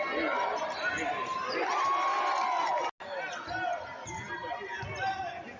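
A basketball dribbled on a gym's hardwood floor among crowd chatter and shouts. The crowd swells louder about one and a half seconds in; the sound drops out for an instant halfway through, then the dribbling thuds and chatter go on.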